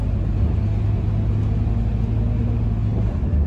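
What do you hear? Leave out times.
Scania K230UB city bus heard from inside the cabin while under way: the rear-mounted nine-litre five-cylinder diesel running with a steady low rumble under road and body noise, and whining tones that slide up and down in pitch as the bus changes speed.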